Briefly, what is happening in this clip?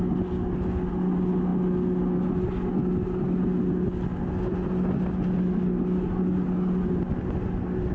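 Yamaha WaveRunner jet ski engine running at a steady high cruise, heard from the rider's seat over a constant rush of water and wind noise.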